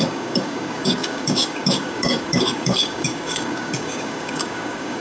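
Metal fork clinking and scraping against a plate while eating, a quick irregular run of about a dozen clicks that thins out about four seconds in.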